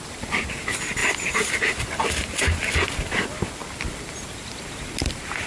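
Hovawart dog panting in quick breaths, with a few sharp clicks, the loudest about four and a half seconds in.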